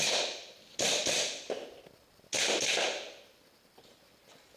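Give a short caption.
Airsoft pistol shooting at targets.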